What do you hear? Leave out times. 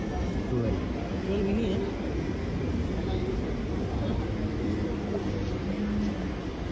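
Mumbai suburban electric local train running, a steady rumble and rattle heard from inside a crowded coach by its open doorway, with passengers' voices over it.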